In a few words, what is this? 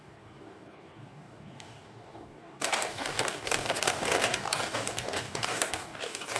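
plastic bag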